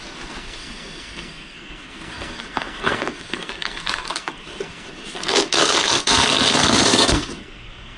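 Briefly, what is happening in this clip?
Rustling and handling of a padded fabric telescope backpack.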